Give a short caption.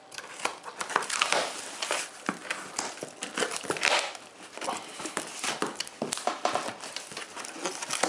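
A cardboard shipping box being opened by hand.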